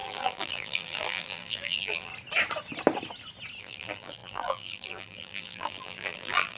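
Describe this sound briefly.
A backyard flock of chickens clucking, with a continuous high cheeping of chicks underneath and sharper, louder calls now and then.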